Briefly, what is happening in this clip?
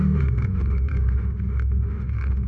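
UTV engine running hard under race load, heard from inside the cab, its pitch climbing and dropping repeatedly as the throttle is worked.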